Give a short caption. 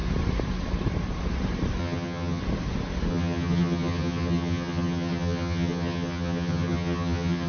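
Regal 2665 express cruiser's sterndrive engine running steadily at cruising speed, a low, even drone, with wind rushing over the microphone and water noise from the hull.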